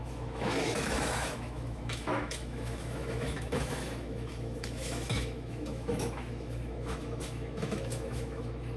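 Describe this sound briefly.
Kitchen handling noise from pots, pans and utensils: a few scattered knocks and clatters as cookware is set down and moved.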